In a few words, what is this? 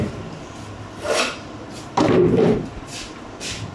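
wood handling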